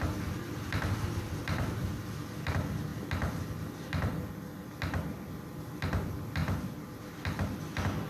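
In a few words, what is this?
mouse click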